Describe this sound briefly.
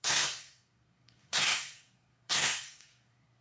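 Electric airsoft rifle (AEG) test-firing single shots on semi-auto.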